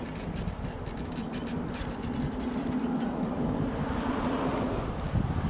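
Drag of a Daiwa LEXA 300HS-P baitcasting reel slipping as a hooked stingray pulls line off against it: a steady buzzing hum with some quick clicks in the first few seconds. The fish is too strong for the 7 kg drag. Wind noise on the microphone runs underneath.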